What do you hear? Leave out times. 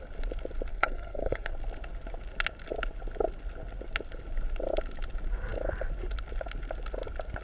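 Water heard underwater at a coral reef: a steady low rumble, irregular swells of water noise, and a constant scatter of sharp clicks and crackles.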